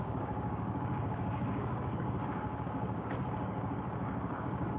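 Steady low mechanical hum of a running motor, with a fast even pulse and a faint thin high tone over it.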